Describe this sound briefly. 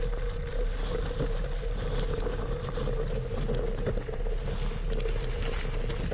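Qiewa Qpower electric scooter riding over a dirt track: a steady rumble of the tyres and air rushing past, under a steady electric motor whine.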